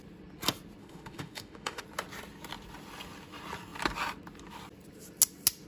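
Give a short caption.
Smartwatch packaging being handled and opened: cardboard and plastic rustling and scraping as the box tray is slid out and the watch taken from its holder, with scattered sharp clicks and taps.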